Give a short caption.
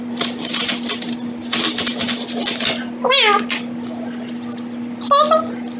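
A plastic chisel scraping and picking at a hardened sand block from a dig-it excavation kit, in quick runs of scratchy strokes and clicks over a plastic tray.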